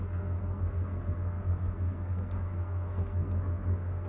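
Steady low hum with a few faint clicks in the second half.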